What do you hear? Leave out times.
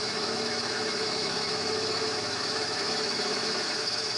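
Drill press running.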